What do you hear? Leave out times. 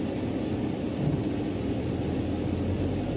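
A car driving slowly, heard from inside the cabin: a steady rumble from the engine and tyres.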